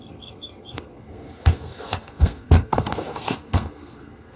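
A plastic DVD case being picked up and turned over in the hand: a run of clicks, knocks and rustling, the sharpest knock about two and a half seconds in.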